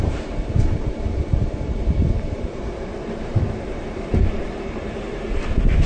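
Small electric fan heater running on its higher fan speed: a steady blowing hiss with a faint motor hum. A few dull low knocks sound over it, the strongest about halfway through.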